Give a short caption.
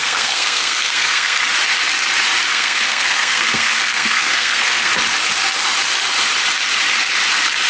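Raw chicken pieces sizzling steadily in hot oil in a non-stick frying pan while being stirred with a wooden spatula, with a few soft knocks of the spatula against the pan.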